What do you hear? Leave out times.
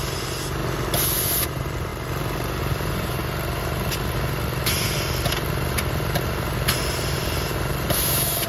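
Engine of an AIR2G2 336 turf aerator running steadily.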